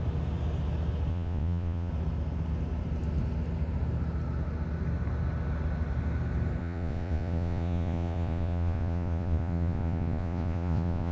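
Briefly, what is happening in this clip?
Steady low hum of a standing passenger train's idling machinery, unchanging throughout.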